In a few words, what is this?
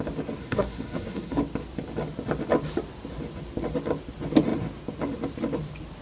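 pen writing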